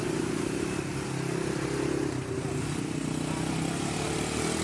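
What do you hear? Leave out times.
Several ATV (quad bike) engines running as the bikes pass one after another on a dirt trail.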